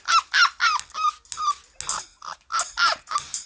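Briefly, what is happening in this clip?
Siberian husky puppy vocalising in a run of short, high-pitched whining calls that bend up and down in pitch.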